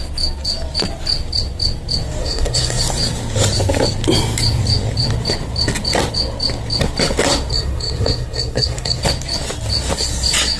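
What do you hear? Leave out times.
Crickets chirping: a steady, fast-pulsing high chirp throughout.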